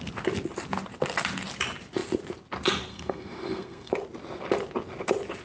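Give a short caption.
A person biting into and chewing a slice of ham and fried-egg pizza, close to the microphone: irregular short clicks and mouth sounds.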